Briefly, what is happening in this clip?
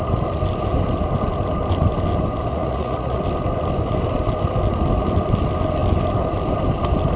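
Mountain bike descending a gravel dirt track at speed: steady wind rushing over the microphone mixed with the tyres rumbling on the loose surface.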